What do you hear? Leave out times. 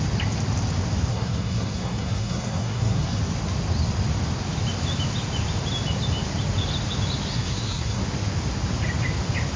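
Small birds chirping faintly.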